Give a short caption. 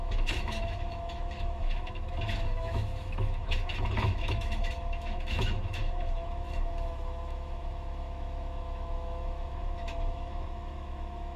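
Mini excavator running under work, heard from inside the cab.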